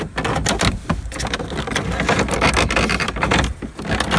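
Scattered clicks and knocks of a wood-grain plastic dash trim panel being pulled and popped off its clips, with the sharpest snap about a second in.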